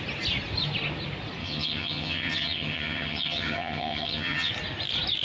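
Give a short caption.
Many small birds chirping busily.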